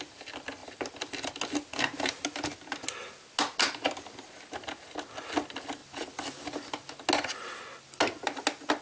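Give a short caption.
Plastic parts of a Xiaomi Mijia robot vacuum being handled during disassembly: irregular clicks, taps and rattles of the plastic sensor cover and shell.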